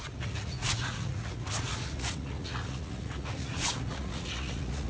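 Shopping cart rolling down a store aisle: a steady low rumble with irregular sharp clicks and rattles.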